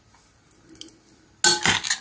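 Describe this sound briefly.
Metal spoon knocking and scraping against a bowl while stirring chicken liver in sour cream.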